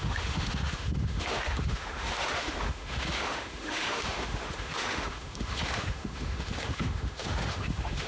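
Small wind-driven waves lapping at the lake's edge, a swish about once a second, with wind buffeting the microphone as a low rumble.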